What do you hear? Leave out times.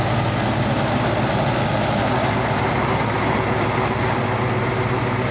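Massey Ferguson 385 tractor's diesel engine running steadily under load as it pulls an implement through wheat stubble.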